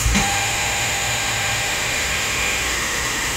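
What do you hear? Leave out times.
A few sharp clicks and knocks.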